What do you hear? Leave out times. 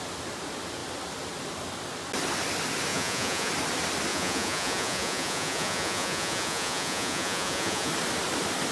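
Waterfall pouring over rock into a pool.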